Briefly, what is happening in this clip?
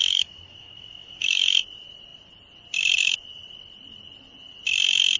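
Night insects calling: a steady high-pitched trill.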